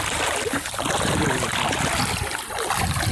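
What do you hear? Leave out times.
Shallow water sloshing and splashing around the legs of people wading, with voices in the background.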